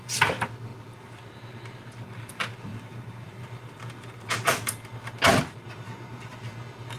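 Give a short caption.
Scattered knocks and taps of a knife and hands against a metal sheet pan as a frog's legs are cut apart.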